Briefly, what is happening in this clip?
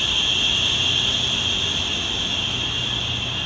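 City ambience: a low, steady rumble of distant traffic under a constant high-pitched hiss.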